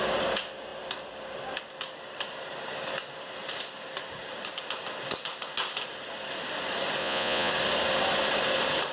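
Scallop cutting machine's cutting head clacking as fabric tape is fed through it by hand: sharp clacks at uneven intervals, sometimes several in quick succession, over a steady whirring noise that dips about half a second in and builds again later.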